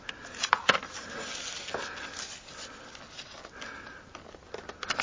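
Light clicks and soft rustling of a small packet being handled and torn open by hand, with a cluster of sharp clicks at the start and again near the end.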